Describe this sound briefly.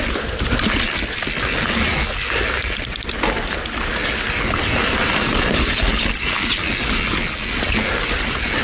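Mountain bike ridden along a dirt forest singletrack: tyres rolling over the trail.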